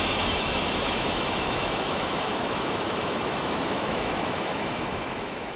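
Steady rushing of whitewater river rapids, fading out near the end.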